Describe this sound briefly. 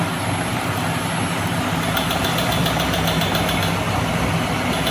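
Homebuilt magnet crankshaft rig driven by 12 V DC electric motors, running steadily with a low hum.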